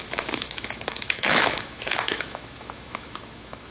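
Clear plastic zip-top sample bag crinkling in the hands as a wax melt is handled: a run of short crackles with one louder rustle about one and a half seconds in, dying away over the last second or so.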